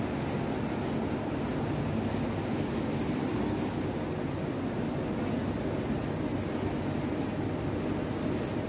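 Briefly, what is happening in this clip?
Cotton roller gins running together in a ginning mill, a loud, steady mechanical din that does not let up.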